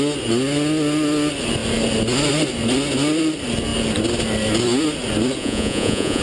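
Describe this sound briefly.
GasGas Wild 300 quad's 300cc two-stroke engine, ridden hard on a dirt trail, revving up and falling back over and over.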